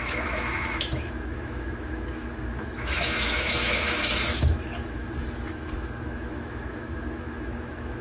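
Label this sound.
faucet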